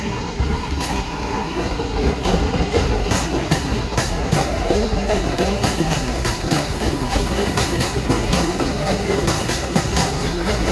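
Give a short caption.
R142A subway train pulling out of the station: a steady electric motor whine.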